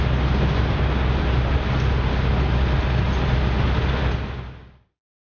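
Steady, low road and engine rumble inside the cabin of a moving Ford motorhome. It fades out about four and a half seconds in and ends in silence.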